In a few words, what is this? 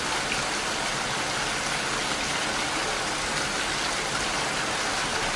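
rain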